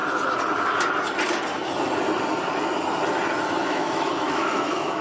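Gas torch burning with a steady rushing noise as it heats a copper cauldron to keep the tin molten for hand tinning. A couple of faint clicks come about a second in.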